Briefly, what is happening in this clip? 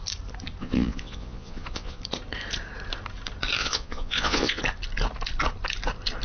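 Snake fruit (salak) peeled by hand: its thin, scaly skin cracking and crackling in many small, sharp snaps close to the microphone, with a few dull thumps of handling.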